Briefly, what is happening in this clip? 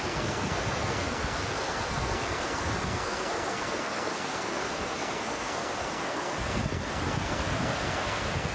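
Mountain creek water rushing and splashing over rocks just below a waterfall: a steady, even rush with no pauses.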